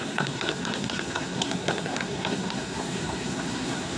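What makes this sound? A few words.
spoon and bowl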